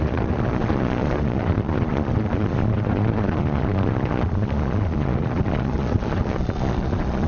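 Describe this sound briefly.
DJI Phantom 2 quadcopter's propellers and motors buzzing steadily in flight, with wind noise on the microphone.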